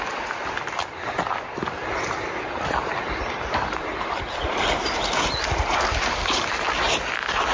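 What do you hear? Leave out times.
Footsteps crunching on a dirt trail while hiking, with indistinct voices.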